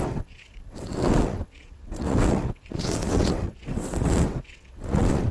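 Bristles of a shaving brush stroked across the grilles of a TASCAM TM-2X stereo microphone's capsules for ASMR, giving a close, scratchy rustle. The strokes come about once a second, each swelling and fading, six in all.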